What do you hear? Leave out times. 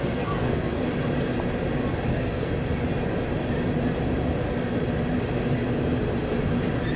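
Freight train of coal cars rolling steadily across a steel truss bridge: a continuous rumble of wheels on rail with a steady low hum running through it.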